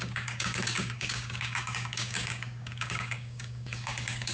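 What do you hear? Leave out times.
Fast, continuous typing on a Gamakay K77 mechanical keyboard with Gateron Yellow linear switches, the board sitting on a bare desk without a deskmat.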